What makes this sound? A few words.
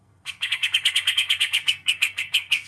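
bulbul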